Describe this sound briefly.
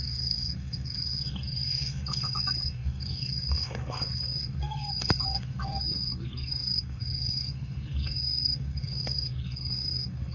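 Outdoor insect and bird ambience: a short high chirp repeated quickly and evenly throughout, over a continuous higher-pitched insect drone and a steady low rumble, with a few scattered clicks.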